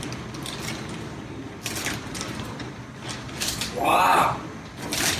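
Clear plastic bag rustling and crinkling as it is pulled off an electric unicycle, in several short bursts, the loudest about three and a half seconds in.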